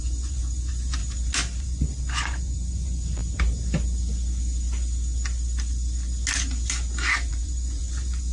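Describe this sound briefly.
Sharp metallic clicks and clacks of a Smith & Wesson M&P15 Sport II AR-15 rifle being field-stripped: the upper and lower receivers are separated and the charging handle is drawn back. The clicks come one at a time.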